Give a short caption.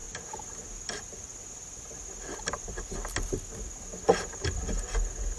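Raccoons dabbling at a shallow water tub: scattered small splashes, taps and knocks from their paws and muzzles against the water and the rim, over a steady high insect drone.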